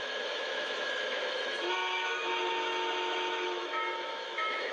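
Multi-chime steam whistle from the onboard sound system of an O gauge model Milwaukee Road Hiawatha streamlined steam locomotive standing still: one long blast about two seconds in, then short toots near the end, over a steady hiss.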